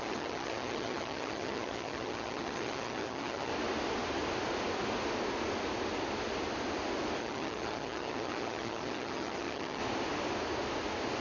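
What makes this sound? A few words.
dam spillway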